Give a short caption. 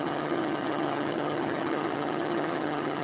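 8mm film projector running: a steady, even mechanical whir with a constant hum.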